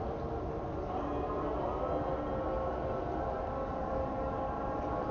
chants from very distant prayers early in the morning, recorded with Sony PCM-D100 with built-in microphones
Morocco, 25 November, 05:28